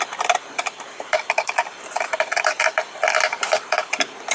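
Hand screwdriver driving small screws through a metal drawer runner into a chipboard drawer: a string of light, irregular clicks and ticks from the tip turning in the screw heads, coming in small clusters.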